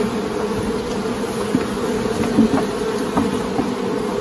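Honey bees from a nuc colony buzzing steadily around the open hive, a continuous hum, with a couple of faint knocks partway through.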